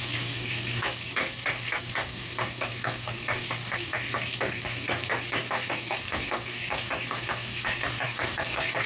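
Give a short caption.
Chicken pieces sizzling as they fry in oil in a nonstick pan, with a wooden spatula stirring them. A few single knocks early on.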